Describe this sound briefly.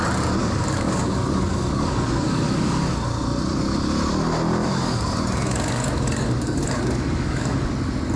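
Small dirt bike engine running as it is ridden, its pitch rising and falling as the throttle is opened and closed.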